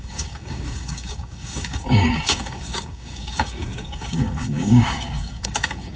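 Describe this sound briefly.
Small hardware handled by hand: scattered light clicks and taps of plastic parts and screws.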